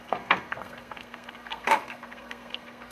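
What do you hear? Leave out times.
Thick raw potato slices dropped by hand into a steel pot of simmering chile sauce: a string of short knocks and soft plops as they land on the pot and on each other.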